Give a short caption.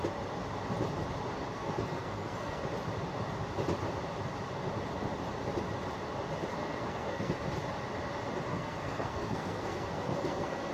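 Passenger train running along the track, heard from an open coach doorway: a steady roar of wheels on rails with clattering knocks.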